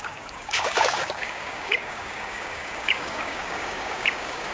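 River water running steadily, with a short louder rush of sound about a second in. A brief high chirp repeats about once a second over it.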